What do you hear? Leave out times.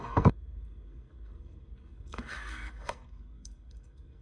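Protein powder being scooped from a plastic tub into a glass tumbler and stirred in with a metal spoon: scooping and tapping.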